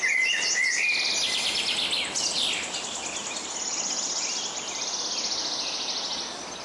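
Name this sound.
bird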